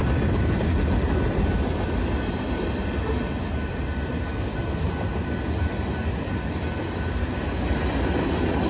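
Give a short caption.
Norfolk Southern manifest freight train's cars rolling past at speed: a continuous rumble of steel wheels on rail with clickety-clack over the rail joints.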